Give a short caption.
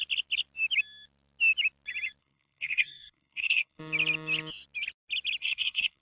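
Songbird chirping and trilling in quick, repeated phrases, played as a steady background track.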